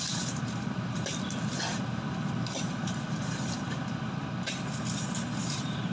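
A pickup engine idling steadily, with three sharp knocks, about one to two seconds apart, as a metal-tipped pole is jabbed into oil palm fruit bunches on the ground.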